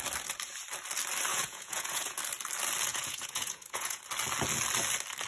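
Small plastic bags of diamond-painting drills crinkling and rustling as they are handled and pushed about on the canvas.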